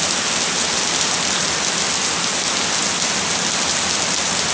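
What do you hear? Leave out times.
Gentle rain falling steadily: an even hiss with scattered light ticks of individual drops.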